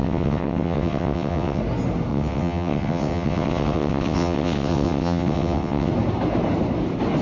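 Seoul Subway Line 1 express train running at speed, heard from inside the car: a steady rumble of steel wheels on rail with occasional light clicks from the track.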